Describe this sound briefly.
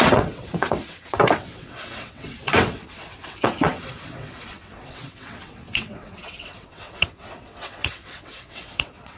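Irregular splashes of water and rubbing as a person scoops water from a bucket and washes and scrubs her legs, in bursts with short quiet gaps.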